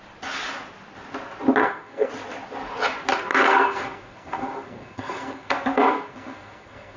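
Card paper and a plastic ruler being handled on a tabletop: a brief sliding rustle, then several sharp knocks and clatters as the ruler is picked up and set down, the loudest about three seconds in.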